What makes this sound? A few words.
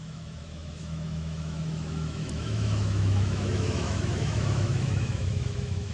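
engine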